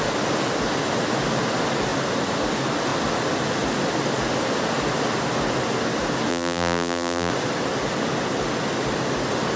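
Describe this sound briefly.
A steady, even rushing noise like rain or a fan.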